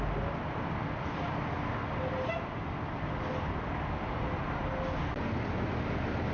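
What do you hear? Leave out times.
Fire trucks' diesel engines running at a fire scene, a loud, steady rumble that fills the whole stretch.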